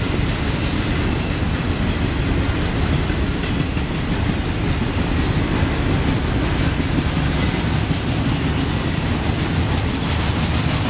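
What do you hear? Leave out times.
Intermodal freight cars (trailers on flatcars, double-stacked containers in well cars) rolling past at track speed: a steady rumble and clatter of steel wheels over rail joints, with a few brief high wheel squeals.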